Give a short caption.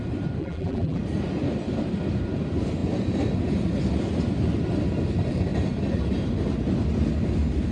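Freight cars rolling past at track speed, tank cars giving way to covered hopper cars, with the steady run of steel wheels on rail and their clacking over the rail joints.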